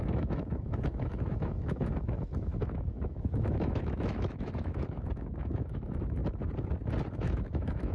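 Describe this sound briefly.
Wind buffeting the microphone of a camera riding on a moving vehicle, a loud, steady rush over the low rumble of the vehicle on the road.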